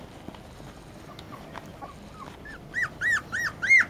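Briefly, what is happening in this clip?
Puli puppies whimpering while they nurse.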